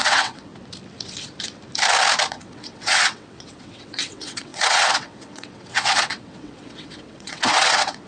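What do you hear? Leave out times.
3D-printed Ripple Dodecahedron twisty puzzle being turned by hand.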